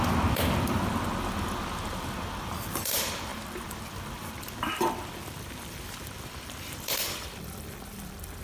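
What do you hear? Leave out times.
Offal stew bubbling and sizzling in a frying pan over a rocket stove's fierce fire, hot enough to boil the liquid away fast.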